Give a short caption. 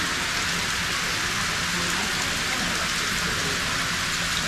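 Water wall: a thin sheet of water running down a textured stone face and splashing into a shallow stone basin, a steady, even splashing hiss.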